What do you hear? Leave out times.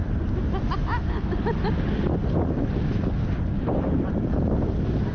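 Wind buffeting the microphone in a steady rumble.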